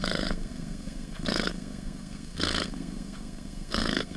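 Tiny kitten purring faintly while being stroked, in short pulsed bursts about once a second, four times.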